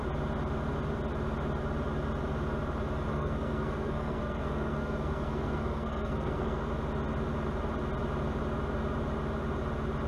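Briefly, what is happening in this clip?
Diamond DA40 single-engine propeller airplane in flight, its engine and propeller making a loud, steady drone heard inside the cockpit.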